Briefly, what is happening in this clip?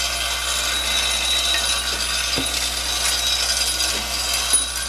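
Bolt feeder with a reciprocating ram elevator and straight-line vibratory orientor running: steel bolts clatter and tick continuously against the steel chute and track, over a steady low hum.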